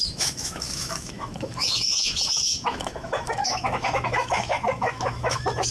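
Chickens clucking in a fast run of short calls through the second half, after a brief hissing rustle about one and a half seconds in.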